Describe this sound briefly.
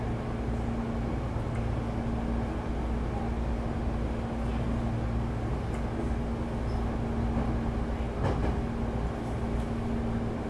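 Hankyu 8300 series electric train running, heard from inside the car: steady rumble of wheels on rail under a constant hum from the running air conditioning.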